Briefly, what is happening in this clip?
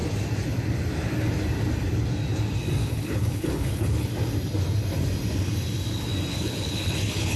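Double-stack intermodal well cars of a freight train rolling past: a steady low rumble of steel wheels on rail, with runs of repeated clicks as the wheels cross rail joints.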